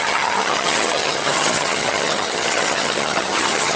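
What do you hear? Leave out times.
Kintetsu 12200 series limited express electric train passing at speed close by: a steady rolling roar with the wheels clattering over the track.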